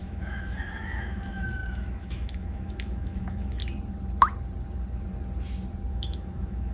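Pastry brush stirring egg wash (beaten egg with a little milk) in a small ceramic ramekin: faint scattered clicks and taps of the brush against the dish, with one sharper tap about four seconds in, over a low steady hum.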